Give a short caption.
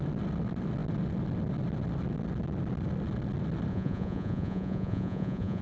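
Steady tyre and road noise heard inside the cabin of a 2020 Hyundai Ioniq Electric cruising at expressway speed, a low, even rumble with no changes.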